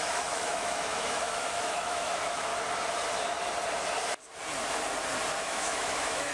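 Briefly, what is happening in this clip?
A loud, steady mechanical whir with a constant humming tone.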